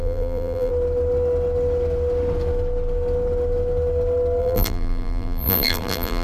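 Shearex forestry drum mulcher on a Takeuchi compact track loader, fitted with knives, running at full speed and shaving into an ash log: a steady high whine from the spinning drum over the loader's deep diesel rumble. The whine and rumble cut off abruptly about five seconds in, followed by a few sharp knocks and clatter.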